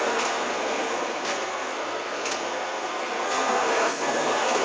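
Gas heat burner flame running with a steady, even hiss while it heats a bronze mirror, with faint ticks about once a second.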